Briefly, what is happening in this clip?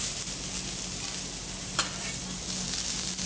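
Vegetables sizzling steadily on a teppanyaki steel griddle.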